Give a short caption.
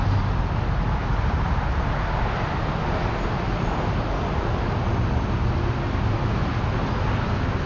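Steady outdoor street ambience: a low, even rumble of road traffic with no single event standing out.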